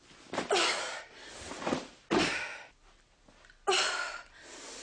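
A woman's forceful breathy exhalations, three sharp huffs about a second and a half apart, one with each sandbag clean rep.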